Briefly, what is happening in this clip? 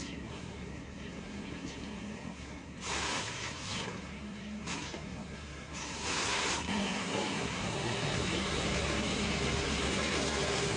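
Leather workshop machinery running: a steady motor hum.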